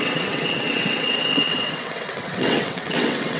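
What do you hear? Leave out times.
Several mopeds running as a group rides off down the street, their engine sound fading as they move away.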